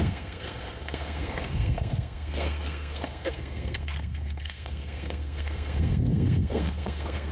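Strap webbing and buckles on a fabric layout blind being loosened by hand: rustling canvas and webbing with a few sharp clicks, a louder rustling thud about six seconds in, over a steady low hum.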